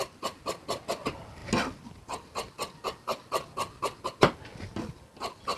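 Large tailor's scissors snipping through cloth in quick, even strokes, about four a second, cutting bias strips. One sharper knock about four seconds in.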